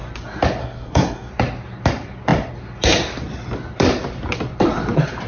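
A small rubber basketball dribbled on a carpeted floor: a string of short bounces about two a second, two of them louder a little past halfway.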